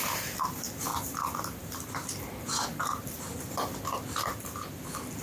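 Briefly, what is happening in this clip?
Central Asian Shepherd (Alabai) puppy chewing and gnawing on a piece of meat: faint, irregular clicks and crunches.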